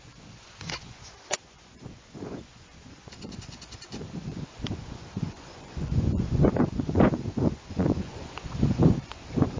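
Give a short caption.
Camera handling noise: irregular rustling, rubbing and bumps on the microphone as the camera is aimed and adjusted.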